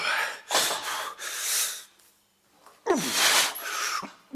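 A lifter's forceful breaths and grunts as he strains through heavy reps on a plate-loaded chest press machine: about five loud blasts of breath, some with a short falling vocal grunt, with a pause of about a second in the middle.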